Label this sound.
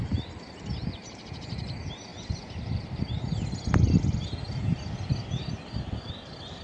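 birds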